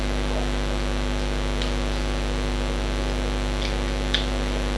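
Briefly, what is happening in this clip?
Steady electrical hum made of a stack of even, unchanging tones, with a few faint clicks scattered through it.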